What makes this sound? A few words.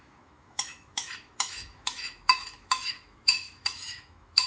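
spoon and bowl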